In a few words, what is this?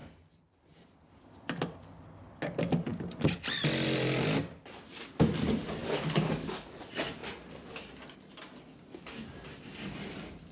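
power drill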